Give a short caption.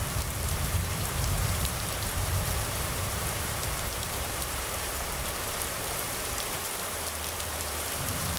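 Steady rain falling on a wet paved road, an even hiss, with a low rumble that swells and fades several times.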